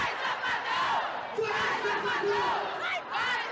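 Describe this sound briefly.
Concert crowd cheering and screaming loudly, many high-pitched shrieks overlapping one another.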